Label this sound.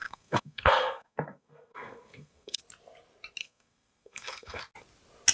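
gulping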